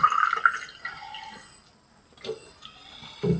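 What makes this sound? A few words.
pouring liquid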